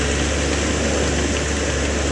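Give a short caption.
Tractor engine running steadily as it pulls a rotary tiller through a flooded rice paddy, growing louder as it comes closer.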